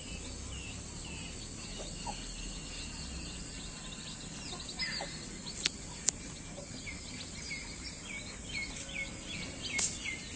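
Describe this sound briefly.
A brood of desi chicks peeping softly while they feed.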